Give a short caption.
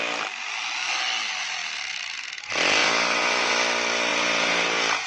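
Electric hammer drill boring into a plastered masonry wall.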